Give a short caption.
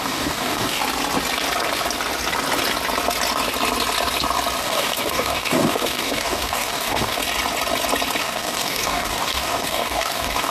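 Thin stream of spring water falling from a pipe spout into a hole in a wooden board.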